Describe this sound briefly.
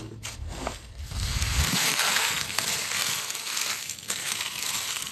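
Dry kudzu leaves crinkling and crunching as they are handled and crushed by hand into tinder.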